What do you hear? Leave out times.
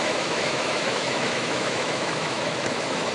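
Rain pouring down steadily, an even hiss of falling water.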